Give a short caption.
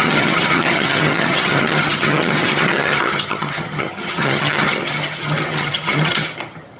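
Plastic salad spinner spinning wet lettuce leaves.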